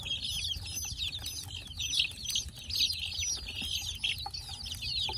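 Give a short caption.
A flock of young chicks peeping nonstop, many short high calls overlapping, with a low steady rumble underneath.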